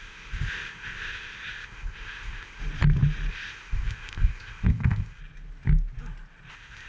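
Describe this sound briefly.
Mountain bike ridden fast down a leaf-covered forest trail, heard from a helmet camera: a steady rush of wind and tyre noise with frequent, irregular thuds and rattles as the bike hits bumps in the trail.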